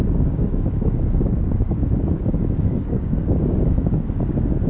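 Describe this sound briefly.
Steady low rumble of a car driving, tyre and wind noise with no distinct events.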